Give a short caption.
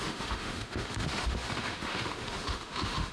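Dishes being rummaged through in a box: irregular knocks and clinks of dishes against each other over rustling.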